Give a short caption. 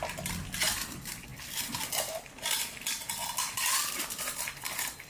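Shih Tzu puppies eating dry kibble from stainless steel bowls: rapid, irregular clinks and rattles of kibble and muzzles against the metal.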